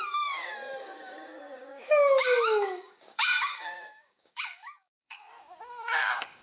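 French bulldog howling: several drawn-out calls, each sliding down in pitch, the later ones shorter.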